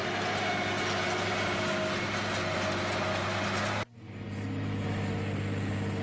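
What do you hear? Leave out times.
Deutz-Fahr Agrotron tractor engine running steadily under load, pulling a rotary power harrow and mechanical seed drill through the soil.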